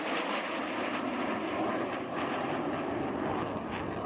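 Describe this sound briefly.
F-35 fighter jets flying past in formation, their Pratt & Whitney F135 turbofans making a loud, steady jet roar.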